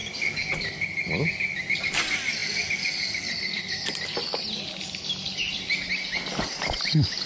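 Insects trilling in fast pulses, with birds chirping. There is a single sharp click just after the start, and a short, loud, low falling sound near the end.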